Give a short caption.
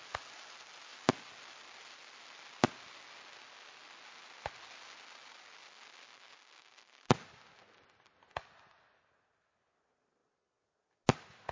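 Aerial firework shells bursting in the night sky.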